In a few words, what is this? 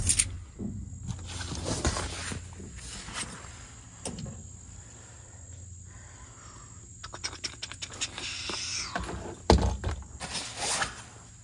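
tools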